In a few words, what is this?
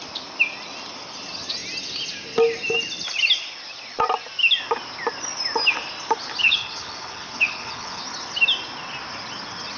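bird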